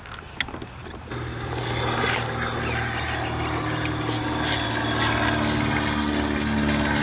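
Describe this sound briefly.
Boat motor running steadily.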